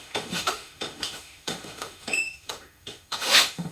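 Light, irregular clicks and knocks of metal parts being handled at a mobility scooter's steering column while handlebars are fitted, with a brief squeak about two seconds in and a louder scrape or rustle near the end.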